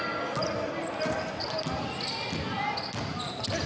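A basketball being dribbled on an indoor court: a string of sharp bounces, with players' shoe squeaks and voices in the arena behind.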